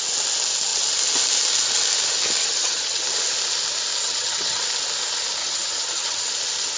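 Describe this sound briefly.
Freshly chopped taro leaves sizzling in hot mustard oil in a kadai.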